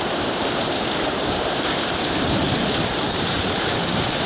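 Steady rush of tropical-storm wind and rain.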